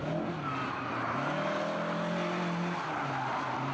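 Lada 2107 rally car's engine held at high revs while the car slides sideways through a corner, with the tyres skidding and squealing. The revs climb about a second in, hold, then drop near the end.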